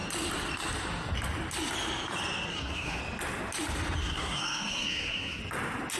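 Table tennis rally: the celluloid-type plastic ball clicking sharply off rackets and table at irregular intervals, with high squeaks of shoes on the court floor and a few dull foot thumps.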